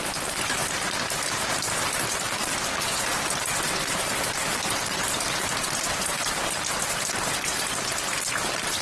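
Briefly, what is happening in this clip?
Steady rain falling into a puddle, with many distinct drop splashes.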